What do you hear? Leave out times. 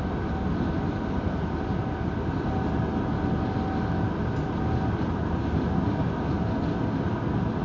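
Electric express train running at about 110 km/h, heard from the driving cab: steady rolling and rail noise with a constant whine.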